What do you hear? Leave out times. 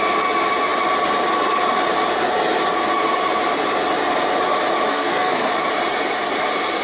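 Scheppach bandsaw running steadily with its dust extraction while a mandolin neck is fed past the blade, trimming the wood either side of the fretboard. The machine noise is continuous and even.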